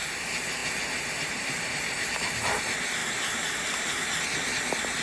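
Small handheld heat tool blowing a steady hiss as it shrinks heat-shrink tubing over a cable splice.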